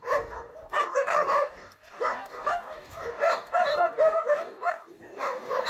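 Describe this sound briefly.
Many kennelled dogs barking and yipping at once in a continuous, overlapping chorus.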